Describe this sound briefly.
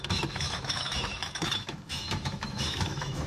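Container-deposit reverse vending machine running, its motor humming steadily as the rotating feed drum with green rollers takes in containers, with repeated rattles and clinks of glass bottles going through.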